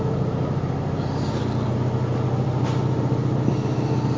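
Fiat 500's engine idling steadily, a low even hum.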